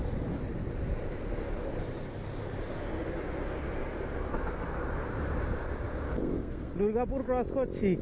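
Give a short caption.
Motorcycle running steadily at road speed, with heavy wind rush on the rider's camera microphone over a low engine drone.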